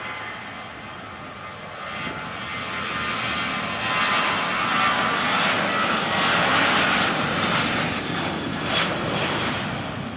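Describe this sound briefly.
Twin CFM56 jet engines of a Boeing 737-800 airliner running loud as it rolls along the runway past the listener.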